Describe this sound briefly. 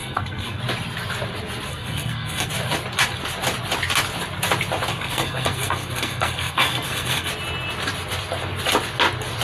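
A washcloth being rubbed with soap in a shallow plastic basin of water by foot: small splashes, wet rubbing and scattered knocks over a faint low hum.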